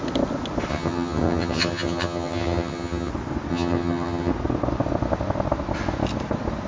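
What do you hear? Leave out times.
Distant rumble of a climbing Falcon 9's first stage, nine Merlin engines, with scattered sharp cracks. It fades slowly.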